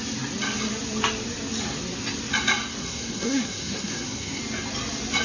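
Chicken breasts and shrimp sizzling steadily on a hot hibachi flat-top griddle. The chef's metal spatulas scrape and clack against the steel plate in short, scattered clicks, several close together about halfway through.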